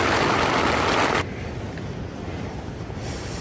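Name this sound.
rain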